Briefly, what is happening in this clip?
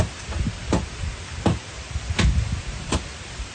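Hand digging tools, a pick and shovel, striking packed earth and stones at a cave mouth.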